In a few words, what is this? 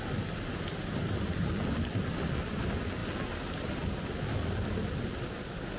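rain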